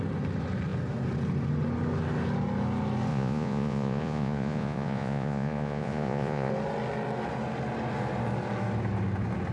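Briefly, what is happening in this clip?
Several dirt-track race car engines running hard as a pack laps the oval.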